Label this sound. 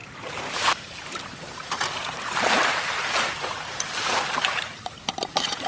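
sea waves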